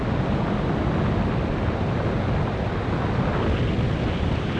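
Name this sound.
wind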